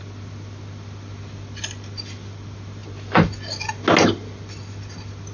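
Small metal hand tools handled on a workbench: a few light ticks, then two sharper clicks under a second apart, the second the louder, over a faint steady low hum.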